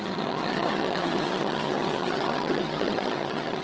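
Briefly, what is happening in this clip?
Gauge one live steam model train running past: the locomotive and its coaches make a steady rushing, rolling noise on the rails.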